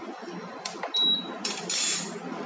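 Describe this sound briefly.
Cookware being handled on an induction hob as the wok is cleared away.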